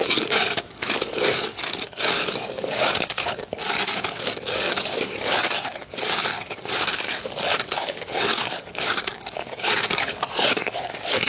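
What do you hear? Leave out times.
Powdery, refrozen ice cubes being chewed close to the microphone.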